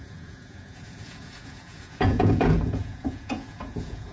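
Cookware clattering: a quick run of sharp clanks a little over two seconds in, followed by a few lighter taps.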